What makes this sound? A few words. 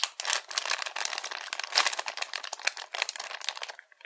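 plastic bag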